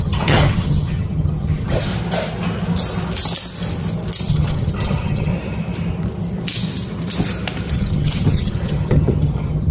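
Kitchen clean-up clatter: about five sharp knocks with jingling rattles of dishes and utensils being handled and put away, over a steady low hum.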